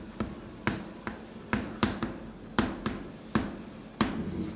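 Chalk clicking against a blackboard as words are written: about a dozen short, sharp taps, roughly two a second at an uneven pace.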